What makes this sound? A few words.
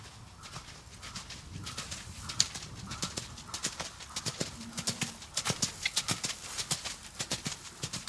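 horse hooves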